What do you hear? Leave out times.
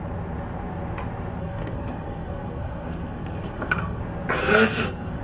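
Small handling noises as things are picked up and put down on a table.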